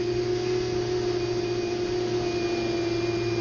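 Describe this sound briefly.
TBS Discovery Pro quadcopter's electric motors and Graupner propellers whining steadily in flight, the pitch wavering slightly with throttle, as picked up by the camera mounted on the craft.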